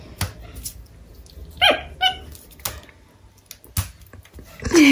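A capuchin monkey gives two short, high squeaks that fall in pitch about two seconds in, amid light clicks from it chewing and pulling a hair tie. A louder woman's voice comes in near the end.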